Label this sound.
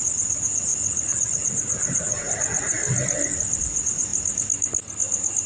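insect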